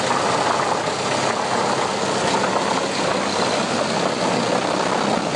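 A car audio system of eight Audiobahn XFL subwoofers on four Audiobahn 1100 amplifiers plays a sustained bass tone at competition level during a metered SPL run. It is heard as a steady, loud low drone with a dense buzz over it.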